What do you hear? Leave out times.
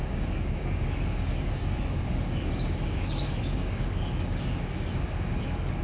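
Steady low rumble and rushing noise of a large 4,957-TEU container ship under way as it passes close by.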